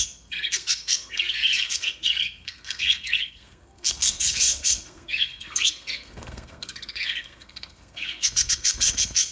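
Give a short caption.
A flock of budgerigars chattering: repeated bursts of fast, scratchy chirps and warbles with short pauses between them, and a few brief whistles.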